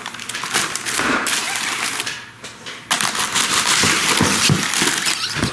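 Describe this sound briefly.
Plastic shrink-wrap on fireworks packs crinkling as the packs are handled and set down, with a few light knocks.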